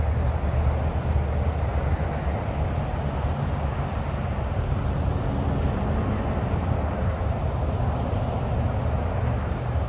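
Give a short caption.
Steady, low rumble of interstate highway traffic.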